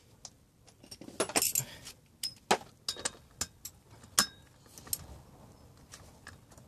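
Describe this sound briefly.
Scattered metallic clicks and clinks of a socket wrench on the steel nuts of a motorcycle's rear sprocket as they are undone, coming in short clusters with pauses between.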